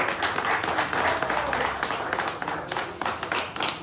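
A small group of people clapping their hands: dense, overlapping claps that thin out near the end into steadier, evenly spaced claps, with voices mixed in.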